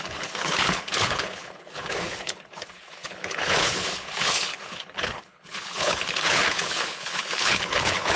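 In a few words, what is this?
plastic sheet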